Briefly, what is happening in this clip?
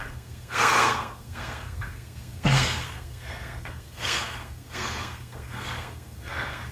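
A man breathing hard from exertion during reverse crunches.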